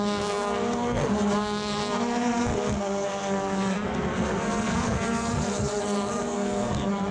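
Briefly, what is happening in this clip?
A stream of BTCC touring cars accelerating past one after another, their turbocharged four-cylinder race engines rising in pitch and dropping at each upshift. The runs overlap over a steady drone from the rest of the field.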